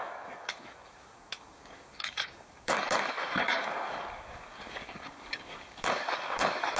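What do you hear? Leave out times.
Handgun fired in quick strings of shots, several clusters of rapid shots separated by brief pauses, each shot with a short echo.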